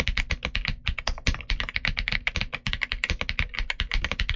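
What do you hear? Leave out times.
Typing on an Ajazz AK870 TKL mechanical keyboard with Ajazz Maillard linear switches and PBT Cherry-profile keycaps: a fast, continuous stream of key strikes.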